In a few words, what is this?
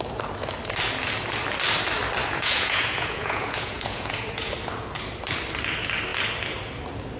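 applause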